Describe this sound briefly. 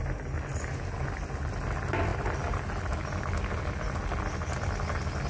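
Liquid bubbling at a steady boil in a steel wok of fish braising in coconut water and in a pot of shrimp and greens soup.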